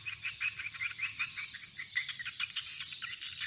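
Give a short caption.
Swiftlet lure call played through rooftop tweeter speakers: a dense, unbroken stream of rapid high twittering chirps, with no low end.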